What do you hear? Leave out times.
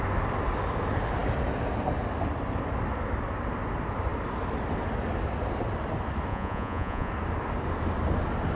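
Car driving through city traffic.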